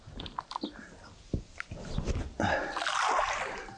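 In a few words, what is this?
splash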